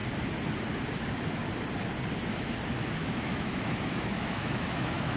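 Shallow river water rushing over a rock slab in small cascades: a steady, even rush.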